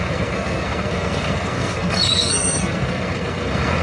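Tractor diesel engines running steadily at low revs. About two seconds in comes a brief high-pitched squeal of under a second.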